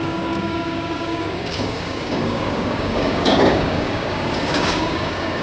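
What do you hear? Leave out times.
MP 59 rubber-tyred metro train at a station stop.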